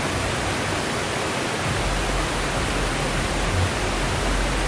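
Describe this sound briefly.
Waterfall: a steady, even rush of water falling and cascading over rocks.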